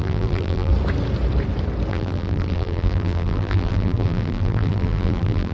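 Steady rain falling on wet paving, with scattered sharp drop ticks, over a heavy low rumble of wind on the microphone.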